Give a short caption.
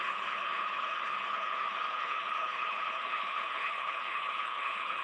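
MTH O gauge CSX ES44AC model diesel locomotive running on the track: a steady whir with a constant high hum that holds at one level throughout.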